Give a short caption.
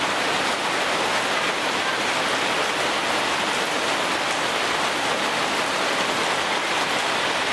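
Steady rain falling on trees and leafy garden plants: a constant, even hiss that neither builds nor stops.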